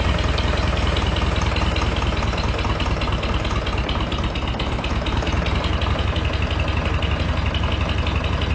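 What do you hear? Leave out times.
After a few faint clicks.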